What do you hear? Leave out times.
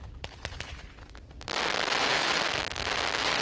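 Piroff 'Pyroman' 100-shot, 1-inch consumer fireworks cake firing: a rapid run of sharp launch thumps and burst bangs, with long stretches of dense crackling from the crackle-effect stars.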